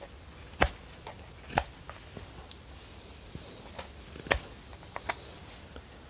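Carving knife slicing shavings off the end grain around a wooden spoon's bowl: a run of short, crisp clicks roughly a second apart, with smaller ticks in between.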